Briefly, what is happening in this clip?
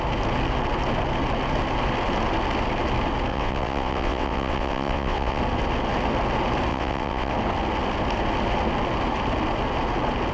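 Steady road noise heard from inside the cabin of a 2008 Ford Crown Victoria Police Interceptor driving on a rain-soaked road: tyre noise on wet pavement with the engine running underneath, unchanging throughout.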